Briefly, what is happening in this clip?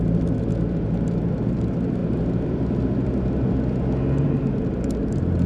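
Car engine and tyre noise heard from inside the cabin while driving, a steady low drone.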